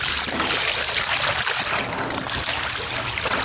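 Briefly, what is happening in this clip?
Boots sloshing through shallow water on a concrete storm-drain floor.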